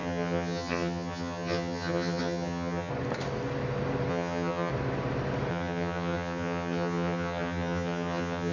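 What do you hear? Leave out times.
A bunch of keys jangling and clicking against the lock of a soda vending machine's door as it is unlocked.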